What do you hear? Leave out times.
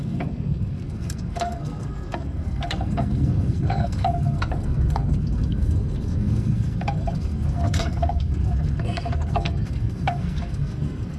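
Engine coolant pouring and dripping out as a coolant pipe is worked off the engine.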